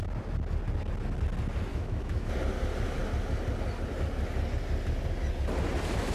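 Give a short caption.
Wind buffeting the microphone over the rush of water and wake along a moving sportfishing boat, with a steady low engine rumble underneath. The noise shifts abruptly several times as the shots change.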